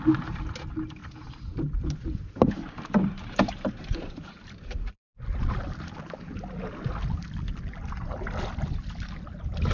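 Water splashing with knocks and clatter around a basin of freshly caught blue crabs. After a short break this gives way to a steady low rumble with wind buffeting the microphone.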